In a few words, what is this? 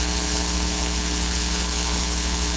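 mains hum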